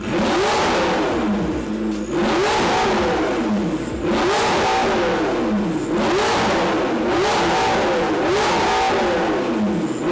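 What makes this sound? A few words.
car engine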